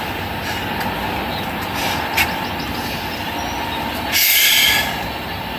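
A man's short, forceful breathy exhale about four seconds in, lasting under a second, as he catches his breath between burpees. It stands out over a low, steady background hiss.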